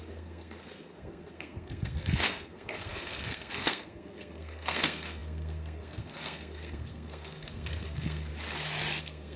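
Clear plastic packaging crinkling and rustling in several short bursts as a folded suit is handled and pulled out of it.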